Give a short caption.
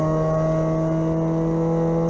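Acura Integra race car's four-cylinder engine heard from inside the stripped cabin at full throttle.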